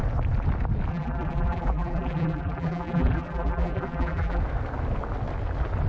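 Wind buffeting the microphone as a mountain bike rides down a gravel track, a dense low rumble with the crunch of tyres on loose gravel and small rattles and clicks from the bike.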